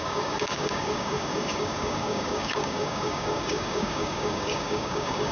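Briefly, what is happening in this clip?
Quick, even, faint ticking.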